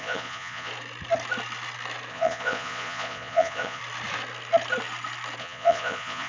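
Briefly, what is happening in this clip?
Hubert Herr cuckoo-quail clock's count-wheel movement running after being tripped.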